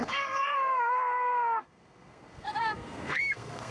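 A high-pitched voice holding one long squeal for almost two seconds, then, after a short pause, two brief yelps, the second rising and falling sharply.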